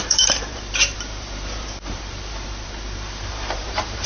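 A few light metallic clicks in the first second, steel-tip darts clinking against each other in the hand as they are gathered from the board, then faint room tone.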